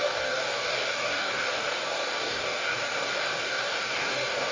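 Steady, even whoosh of a mini LED projector's cooling fan running.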